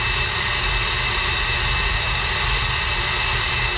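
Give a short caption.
English Electric Lightning's Rolls-Royce Avon turbojet (engine number 2) running steadily on a ground run, loud. A continuous low rush sits under a steady high-pitched whine.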